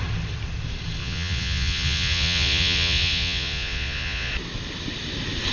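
Small waves breaking and washing over a shingle beach, a steady hiss of surf over pebbles, with a low rumble of wind on the microphone. The sound changes and drops a little about four and a half seconds in.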